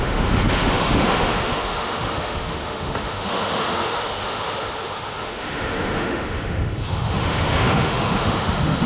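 A rushing noise like surf, swelling and easing every few seconds, with no speech.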